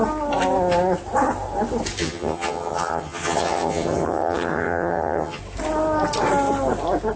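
Twelve-day-old Great Dane puppies whining and squealing: a string of wavering, pitch-bending cries, the longest near the middle of the stretch.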